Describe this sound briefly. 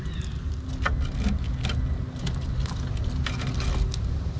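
Gray squirrels scrabbling on wooden table boards and at a seed basket.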